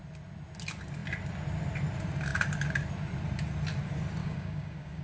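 A raw egg cracked with a knife blade and its shell pulled apart, the egg sliding out into a bowl: a few light clicks and a wet squish, over a steady low hum.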